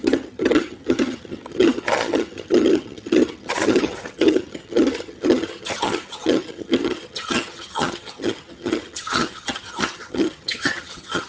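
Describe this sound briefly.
Hard ice being bitten and chewed: a steady run of sharp, loud crunches.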